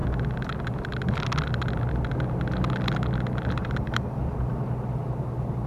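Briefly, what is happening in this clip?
Steady running of a lorry's diesel engine together with tyre and road noise, heard from inside the cab while cruising on a motorway.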